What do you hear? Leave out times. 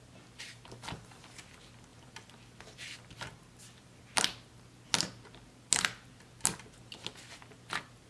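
Soft, creamy white slime being pressed, poked and stretched by hand, giving off irregular crisp clicks and pops, the sizzly crackle of the slime.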